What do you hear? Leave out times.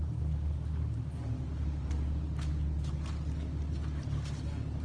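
Jeep engine running steadily at low revs inside a tunnel, a constant low hum, with scattered faint clicks over it.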